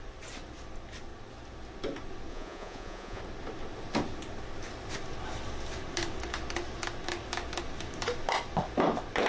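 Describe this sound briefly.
Knocks, clicks and scrapes of PVC vent pipe and elbow fittings being worked apart and handled by hand, in sharp separate strokes.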